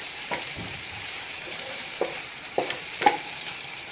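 Marinated chicken pieces sizzling in oil in a nonstick pan, with a wooden spatula scraping and knocking against the pan as they are stirred: about six short strokes spread through the sizzle.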